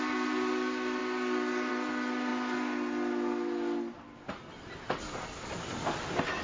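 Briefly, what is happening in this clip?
Steam locomotive No. 1309, a 2-6-6-2 Mallet, blowing one long blast on its steam whistle.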